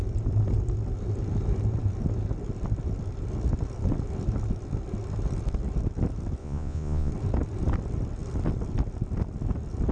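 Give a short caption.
Steady wind buffeting on a camera microphone moving at road speed, with the rumble of travel along the road; the low rushing noise stays level throughout.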